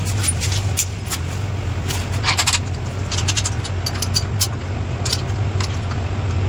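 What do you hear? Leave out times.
Scattered clicks and metallic clinks of luggage and fittings being handled and taken off a motorcycle by hand, over a steady low hum.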